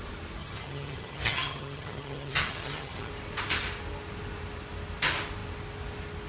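Restaurant room noise: a low steady rumble and a faint hum, with five sharp clinks or knocks a second or two apart, the last the loudest.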